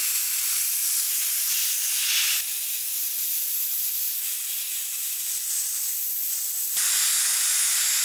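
Abrasive blasting gun hissing steadily as a jet of compressed air and grit hits the aluminium cooling fins of a Vespa two-stroke cylinder head, cleaning it to bare metal. The hiss dips a little about a third of the way in and comes up again near the end.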